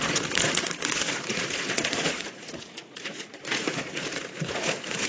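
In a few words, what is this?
plastic bag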